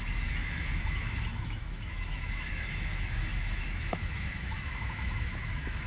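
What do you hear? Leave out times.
Birds chirping in quick, short calls over a steady low rumble.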